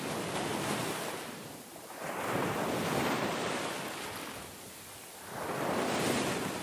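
Ocean waves breaking and washing in, a rushing surf that swells and ebbs in three surges.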